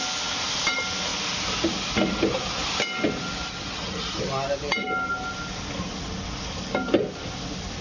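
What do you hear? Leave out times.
Chicken pieces frying in oil with ground spices in a large aluminium handi, sizzling steadily, while a steel ladle stirs and scrapes against the pot with repeated metallic clinks, some ringing briefly.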